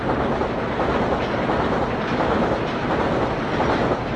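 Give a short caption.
Freight train of tank wagons behind a JR Freight EF210 electric locomotive passing.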